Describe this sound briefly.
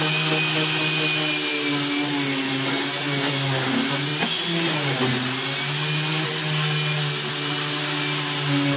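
Round-pad electric sander hooked to a dust extractor, running steadily as it sands the old oil finish off cedar boards.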